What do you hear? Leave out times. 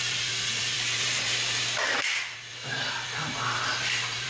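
Battery-powered toy trains running on plastic track: a steady whirr of small motors with scattered clicks.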